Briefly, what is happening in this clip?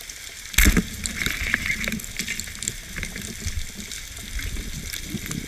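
Underwater ambience heard from inside a dive camera housing: a steady crackling hiss of many tiny clicks.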